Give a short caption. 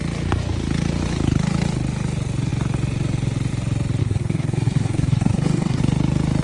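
ATV engine running at a steady low speed, with a fast even firing pulse.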